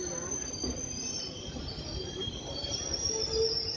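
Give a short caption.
Passenger train's wheels and brakes squealing in several high, slowly shifting tones over the low rumble of the coaches as it rolls slowly along the platform.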